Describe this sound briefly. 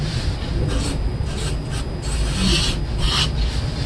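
Copic W8 warm gray marker nib stroking across toned gray sketch paper in faint, uneven swishes while the shadow core is laid in.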